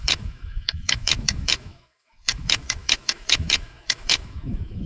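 Computer mouse button clicking in quick runs of several clicks with short pauses between: repeated clicks on a spin arrow.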